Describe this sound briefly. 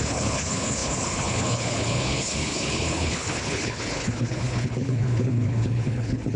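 Diesel engine of a Mitsubishi Fuso Super Great three-axle truck pulling up a dirt hill climb, with tyre and road noise.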